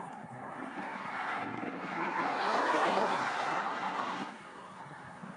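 Rushing noise of a passing vehicle that swells for about three seconds, then drops off suddenly about four seconds in.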